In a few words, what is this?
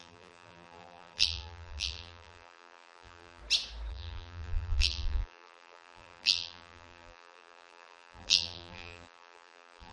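ultramarine grosbeak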